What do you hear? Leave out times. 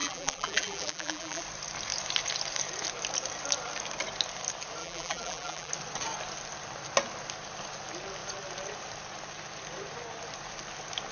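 Battered tempeh slices deep-frying in hot oil in a wok: a steady sizzle with frequent sharp crackles and pops, and a metal spatula now and then stirring and tapping against the pan.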